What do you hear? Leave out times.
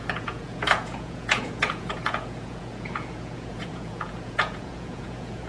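Computer power and data cables being handled and plugged in by hand: irregular light clicks, taps and rustles of plastic connectors and cable sheathing against the metal case, over a faint steady low hum.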